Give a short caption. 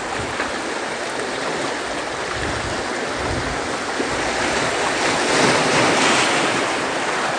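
Surf washing on the shore with wind on the microphone.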